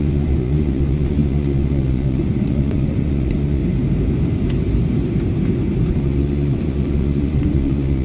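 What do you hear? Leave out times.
Steady low rumble of an airliner's engines and rushing air, heard inside the passenger cabin during the descent to land.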